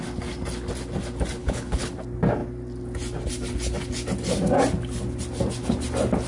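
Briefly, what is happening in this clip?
Stiff brush scrubbing an angle grinder's housing parts in foamy cleaning liquid, with a few sharp knocks as the parts bump the washer tub. A steady low hum from the parts washer's pump runs underneath.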